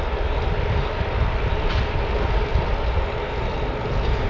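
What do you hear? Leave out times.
Steady rush of wind buffeting the microphone, mixed with tyre noise, on an e-bike riding at about 25 km/h on a paved road.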